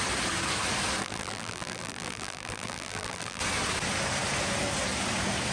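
Steady rush of running water, even and unbroken, with faint murmuring voices in the background.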